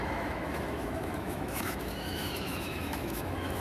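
Steady low background noise while a cardboard trading-card box is handled, with one light knock a little before two seconds in.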